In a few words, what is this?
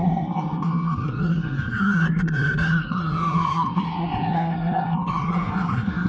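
siren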